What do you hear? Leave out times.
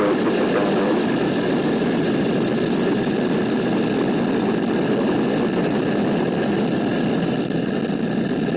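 Falcon 9 rocket's nine Merlin 1D engines during liftoff and ascent.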